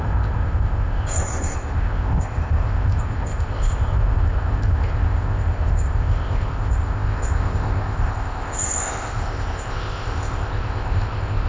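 Steady low outdoor rumble with small birds calling: short, high chirps every second or so, a few of them gliding down.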